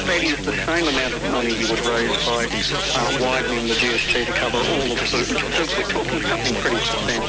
Sydney Olympic Park NSW, Australien - ArmoryRadio
Receiving a mix of radio stations in an old unused electricity cable and light switch by using an induction coil. Newington Armory outside the small building near building 20, a former storage for gun powder and other explosive stuff from the army.
Silverwater NSW, Australia, 26 October 2015, 11:00